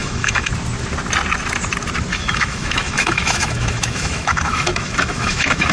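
Hands working wiring connectors and a plastic battery compartment cover on an e-bike: scattered small clicks and taps, with a louder click near the end.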